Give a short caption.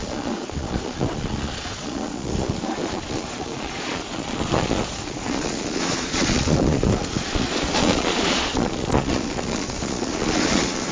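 Wind buffeting the microphone of a camera carried down a ski run, mixed with the hiss and scrape of sliding over packed snow.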